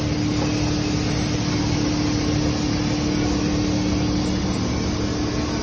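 A misting robot's blower running steadily with a low hum as it sprays out a plume of mist.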